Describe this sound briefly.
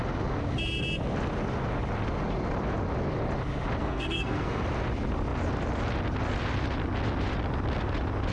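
Royal Enfield Interceptor 650's parallel-twin engine running steadily at road speed, mixed with heavy wind noise on the microphone.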